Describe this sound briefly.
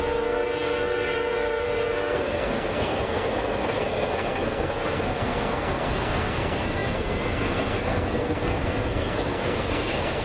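CSX intermodal freight train passing close by. Its diesel locomotives run with a steady low drone.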